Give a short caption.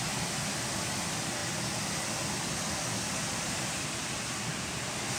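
Steam escaping from a standing Great Western Railway Large Prairie 2-6-2 tank locomotive.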